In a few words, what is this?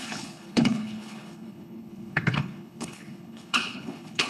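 pouring liquid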